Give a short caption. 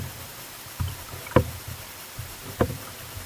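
Steady single-blade paddling of an outrigger canoe.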